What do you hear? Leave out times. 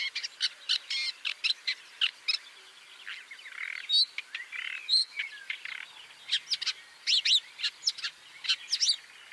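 Woodchat shrike singing: a fast, continuous stream of short, varied chirps and whistles, thinning briefly a couple of times.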